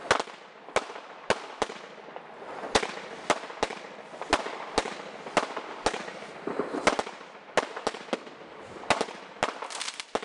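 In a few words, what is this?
firework cake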